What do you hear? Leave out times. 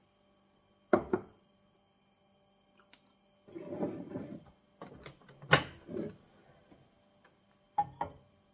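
Handling clicks and knocks of a countertop microwave with a push-button door.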